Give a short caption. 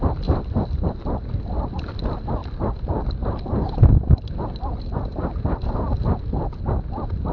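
Mountain bike rolling fast over a sandy, rutted dirt track behind a running dog, with quick, even, rhythmic hard breathing and a low rumble of tyres and bike.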